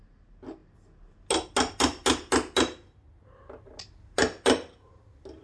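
Hammer blows on metal as a rubber mount is driven into a Suzuki Bandit footrest mount bracket. There is a quick run of about six sharp strikes, then a few scattered ones, two of them hard. The mount is not going in: it needs a press to go in straight.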